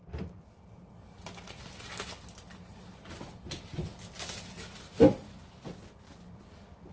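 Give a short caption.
Groceries being put into a refrigerator's door shelves: irregular clinks and knocks of bottles and cartons set in place, with rustling, and one louder knock late on, over a low hum.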